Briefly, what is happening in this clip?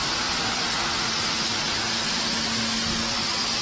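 Particle board sanding line machinery running: a loud, steady mix of high hiss and low hum with no pauses.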